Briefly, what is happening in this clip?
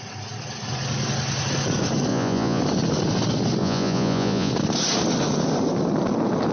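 Cars moving off in traffic.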